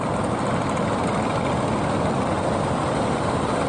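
Steady drone of the inboard engines of a line of wooden fishing boats motoring out through a choppy river mouth, under an even wash of waves and water.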